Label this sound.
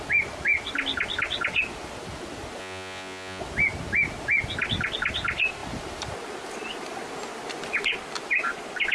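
bird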